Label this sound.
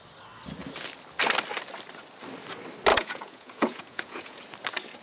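branches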